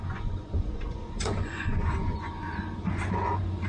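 Boat engine idling with a low steady hum, and a single sharp click about one and a half seconds in.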